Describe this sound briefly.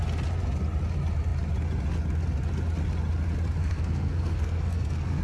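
Cabin noise of an old Soviet-era car driving on a gravel road: a steady, loud engine drone with tyre and road rumble.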